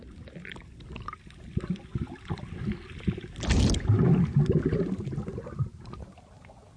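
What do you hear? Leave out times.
Seawater splashing and gurgling against the camera's microphone as it goes underwater.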